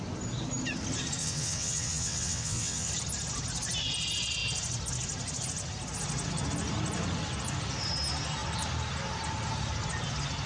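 Birds chirping in a rapid high patter, with a short clear call about three and a half seconds in, over a steady low rumble of outdoor background noise.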